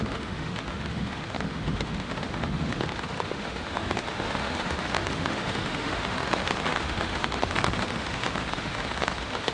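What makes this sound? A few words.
rain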